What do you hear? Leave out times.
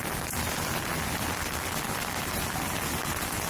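Steady rain, with the sharp ticks of many drops landing close by.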